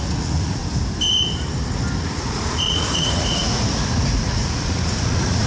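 Outdoor roadside traffic noise, a steady low rumble and hiss. Short high-pitched pips sound once about a second in and twice more around three seconds in.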